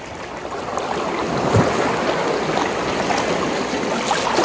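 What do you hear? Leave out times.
Calm sea waves breaking gently on the shore.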